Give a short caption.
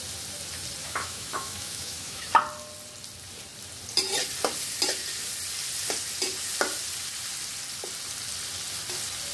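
Sliced onions and green chillies frying and sizzling in a metal wok, with a metal spatula scraping and clinking against the wok as they are stirred.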